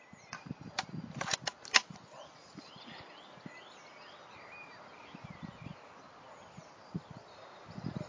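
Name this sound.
airsoft rifle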